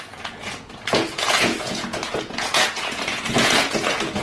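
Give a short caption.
Shiny foil-lined toy packet crinkling and tearing as it is pulled open by hand.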